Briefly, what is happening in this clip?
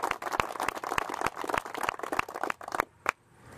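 Applause.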